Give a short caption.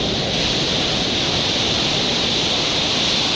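Steady loud rush of surf water, with wind noise on the microphone of a surfer's point-of-view camera.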